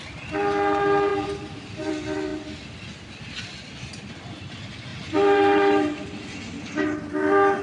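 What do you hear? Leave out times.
KAI CC 201 diesel-electric locomotive rolling slowly past with its engine running steadily. It sounds its multi-tone horn in two groups.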